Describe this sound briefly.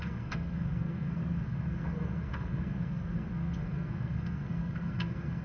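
Nissan pickup engine idling steadily after a new fuel pump has been fitted, heard from beneath the truck.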